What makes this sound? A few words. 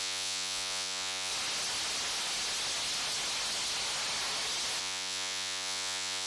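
steam locomotive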